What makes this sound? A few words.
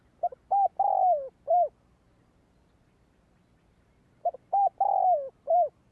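dove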